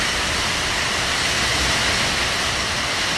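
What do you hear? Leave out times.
Heavy rain pouring steadily, a dense even hiss of falling rain.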